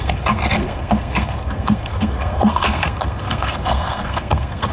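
Horse's hooves striking packed dirt at a walk: an even run of dull hoofbeats, about three a second.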